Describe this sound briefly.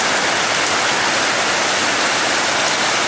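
Steady, even outdoor background hiss.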